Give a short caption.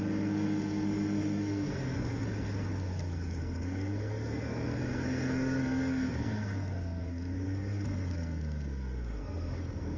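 Snowmobile engine running under way, its pitch rising and falling as the throttle changes.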